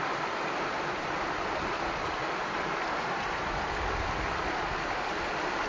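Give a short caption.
A creek's steady rush of flowing water, with a knife scraping and shaving the bark of a green willow stick close by.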